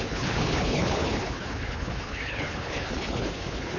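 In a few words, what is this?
surf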